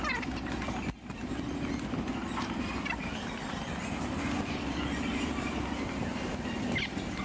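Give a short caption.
Wheels of a loaded trolley rolling over a concrete warehouse floor: a steady rumble and rattle carried up through the box the camera rests on.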